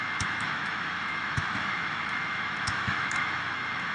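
Steady background hiss with several faint, short computer mouse and keyboard clicks scattered through it.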